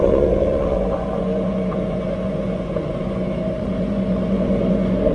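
2019 Ford F-150's engine idling steadily through a newly fitted Corsa cat-back exhaust in its Sport form, with the stock resonator still in place, on its first start.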